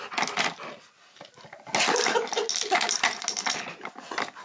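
Plastic tubes of a dog treat puzzle clattering and knocking on their poles as a husky spins them with its muzzle: a few light knocks, then a busy run of clattering from about one and a half seconds in. The tubes are spun too fast for the treat to fall out.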